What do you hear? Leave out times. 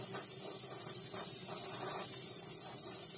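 Steady hiss of a jeweler's small gas torch flame heating a gold chain end and ring on a soldering board, burning off dirt and flux residue before soldering.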